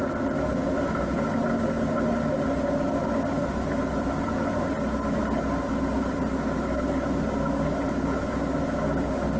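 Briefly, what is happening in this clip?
Motor cruiser's engine running steadily, a constant-pitch hum that holds unchanged throughout.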